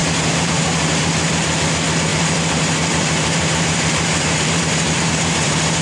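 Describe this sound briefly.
Sawmill machinery running steadily, with a constant low hum over a hiss.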